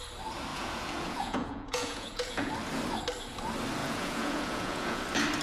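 Sheet-metal slip roll rolling a sheet of stucco aluminium into a curve: a steady mechanical running noise with the sheet scraping through the rolls and a few sharp clicks of metal.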